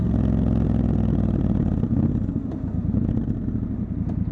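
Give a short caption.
Triumph Scrambler 1200 XC's 1200 cc parallel-twin engine under way, pulling up in pitch and dropping back at each gear change, again and again, with spells of easing off between.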